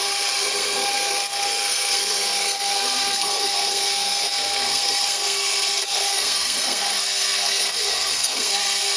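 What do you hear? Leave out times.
Homemade milling machine running a 6 mm end mill through aluminium: a steady whine of the spindle with cutting noise over it.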